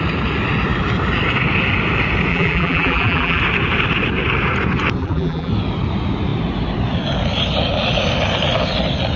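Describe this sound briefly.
Grundig portable shortwave receiver tuned near 6.1 MHz giving steady static and hiss from its speaker, the broadcast faded down into the noise. The hiss swells and thins in the upper range, typical of shortwave fading.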